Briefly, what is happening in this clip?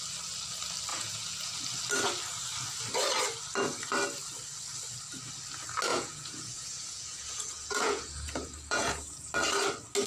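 Water spinach stir-frying in a wok: a steady sizzle.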